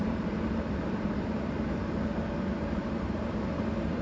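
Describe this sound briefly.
Volvo demolition excavator's diesel engine running steadily under load, with a steady low drone, as its grapple tears into timber and brick wreckage. A few cracks and knocks of breaking debris come through now and then.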